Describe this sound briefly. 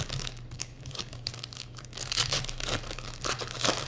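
Foil wrapper of a Panini Prizm basketball card pack crinkling and tearing as it is ripped open.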